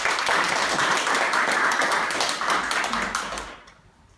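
Small audience applauding, a dense patter of hand claps that dies away about three and a half seconds in.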